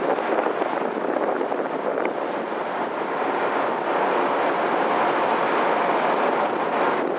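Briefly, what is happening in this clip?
Steady rushing noise of the car ferry Kuniga under way at sea, a mix of wind and water noise with the ship's running rumble.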